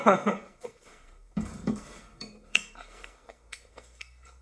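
Chopsticks clicking against small ceramic bowls while noodles are eaten: a handful of light, scattered clinks, with a duller knock about one and a half seconds in.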